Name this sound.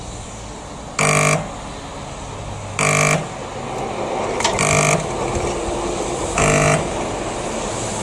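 level crossing alarm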